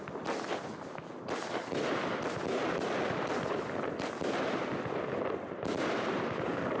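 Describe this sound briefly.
Funke 'Blitzgewitter' 36-shot firework cake firing: a few separate shots.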